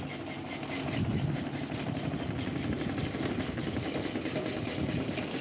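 Electric fans running: a steady motor hum with a whir of moving air, and a fast, even pulsing in the high hiss.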